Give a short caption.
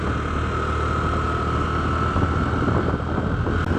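Honda scooter's engine pulling away and running on the road, with rushing noise over the microphone.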